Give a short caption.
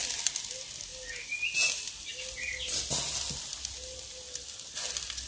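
Meat skewers grilling in a wire basket over charcoal embers, sizzling and crackling steadily. Sharp pops come now and then.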